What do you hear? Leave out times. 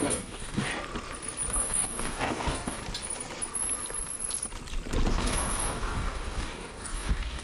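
Mountain bike riding down a dirt forest trail: tyres rolling on dirt, with the bike rattling and knocking over bumps and roots.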